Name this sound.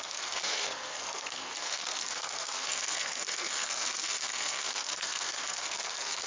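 dripping water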